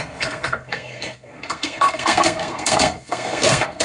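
Hand-cranked die-cutting machine being turned, the plate sandwich with die and cardstock rolling through its rollers: a series of irregular clicks and knocks from the crank mechanism, more of them in the second half.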